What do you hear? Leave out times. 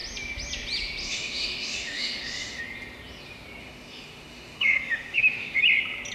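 Songbirds chirping in quick bursts of high notes.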